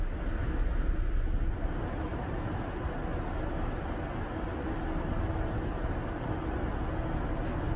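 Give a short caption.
Mermaid II ferry's engine running steadily underway, a loud even drone with a steady hum over a rushing low rumble.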